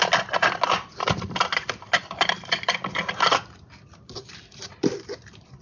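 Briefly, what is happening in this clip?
Clear plastic packaging being handled, crinkled and torn open, with scattered sharp clicks and taps.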